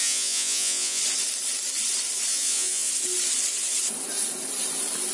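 Broccoli florets frying in a little oil with spices in a wok over low-medium heat, a steady sizzling hiss as they are turned with a wooden spatula.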